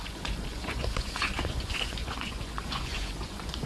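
Two papillon puppies eating soft food from a glass bowl: faint, irregular wet smacking and chewing, with one sharper click about a second in.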